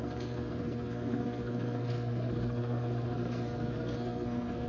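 Chamberlain 1/2 HP chain-drive garage door opener running steadily with a hum as it lowers a sectional garage door, driven while the button is held to set the down-travel limit.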